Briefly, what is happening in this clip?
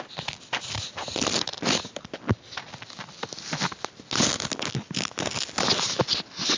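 Close-up ASMR handling sounds: dense, irregular crinkling, crackling and scratching of small objects worked right at the microphone. The sounds come in busy spells.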